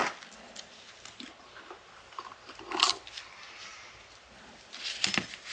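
Metal fuel filter and water separator housing being taken apart and handled with gloved hands: scattered light clicks and scrapes, with two sharper knocks near the end.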